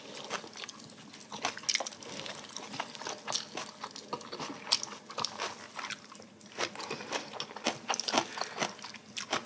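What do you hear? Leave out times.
Two people eating close to the microphone: chewing, biting and crunching, with many small sharp clicks and taps throughout.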